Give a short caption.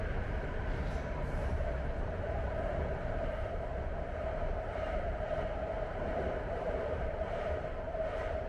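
BART train running between stations, heard from inside the passenger car.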